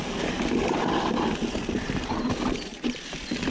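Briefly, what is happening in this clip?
Mountain bike riding over a rough trail: tyre noise on dirt and stones with rapid clicking and rattling from the bike.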